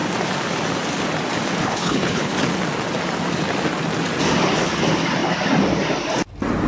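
Steady rain falling on a paved path and the plants along it, an even hiss of drops. It cuts out for a moment about six and a half seconds in, then resumes.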